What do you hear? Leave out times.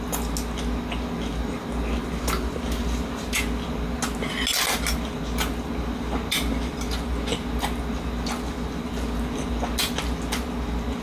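Metal chopsticks clicking and scraping against a porcelain plate as food is picked up, with small mouth sounds of chewing between.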